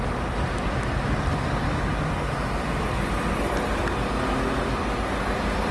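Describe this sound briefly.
Tri-Rail diesel locomotives idling steadily at the platform.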